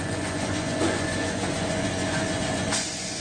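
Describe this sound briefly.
Automatic band saw toilet-paper log cutting machine running with a steady mechanical hum that holds several steady tones.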